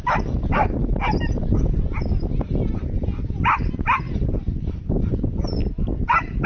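Dog barking: about ten short barks at uneven intervals over a constant low rumbling noise.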